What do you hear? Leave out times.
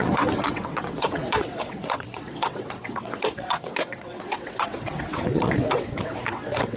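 Horse's hooves clip-clopping at a walk on a hard street, a long run of sharp clicks, with voices in the background.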